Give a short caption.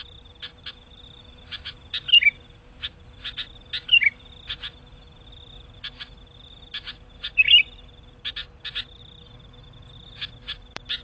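Sooty-headed bulbul (kutilang) calling again and again.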